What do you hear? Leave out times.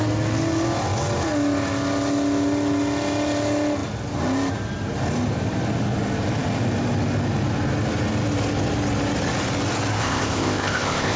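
Mega mud truck's engine running hard at high revs as its big tyres churn through deep mud.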